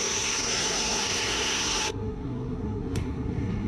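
Hand-held angle grinder with a hoof-trimming disc grinding cow hoof horn: a steady high whine over a grinding hiss, dipping slightly in pitch about half a second in as it bites, then cutting off about two seconds in, leaving a lower hum and one sharp click near the end.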